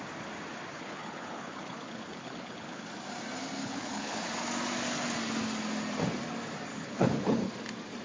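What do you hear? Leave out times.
Steady vehicle and street noise.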